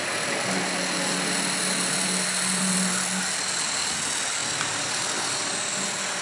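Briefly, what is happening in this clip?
Model train running on the track: the locomotive's small electric motor and the wheels on the rails make a steady whirring hum.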